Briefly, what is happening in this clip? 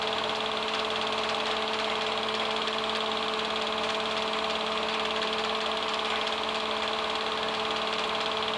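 Home-movie projector running: a steady motor hum with a fast, even mechanical clatter underneath.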